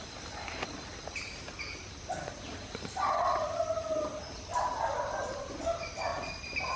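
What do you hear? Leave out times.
Animal calls.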